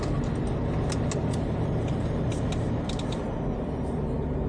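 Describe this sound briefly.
Steady engine and road drone heard inside a moving SUV's cabin, with occasional light clicks.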